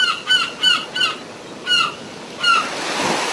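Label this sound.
waves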